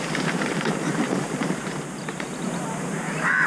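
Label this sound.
crow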